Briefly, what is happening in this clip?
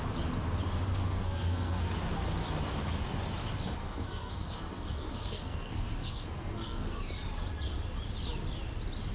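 Many small birds chirping over a steady low rumble of city traffic.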